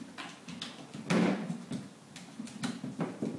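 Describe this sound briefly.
Clear plastic storage box and its snap-on lid knocking and rattling as a cat paws and pries at the lid: a string of irregular clatters.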